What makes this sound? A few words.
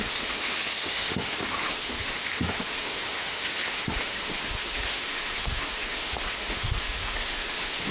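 climbing gear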